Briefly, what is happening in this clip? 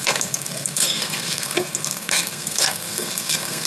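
Vegetable lumpia (spring rolls) frying in shallow oil in a metal wok: a steady sizzle with frequent sharp crackles and pops, and tongs clicking against the pan as the rolls are turned.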